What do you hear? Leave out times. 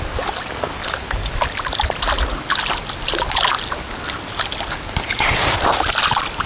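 Shallow lake water splashing and sloshing as a caught trout is handled at the shoreline and held in the water by hand.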